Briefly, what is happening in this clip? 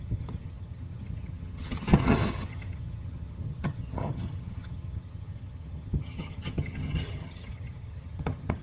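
Silk cross-stitch thread and needle being pulled through fabric.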